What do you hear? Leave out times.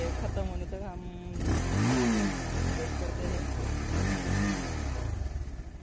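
Bajaj Pulsar 220F's single-cylinder four-stroke engine blipped on the throttle several times, the pitch rising and falling with each rev.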